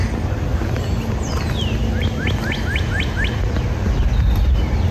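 A songbird singing: one falling whistle, then a quick run of about seven short rising notes, with a few fainter calls later. Under it is a steady low rumbling noise.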